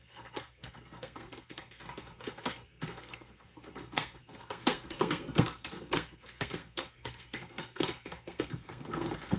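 Box cutter slicing open the tape on a cardboard box, with the box scraping and knocking as it is handled: a run of quick, irregular clicks and scrapes that gets busier about halfway through.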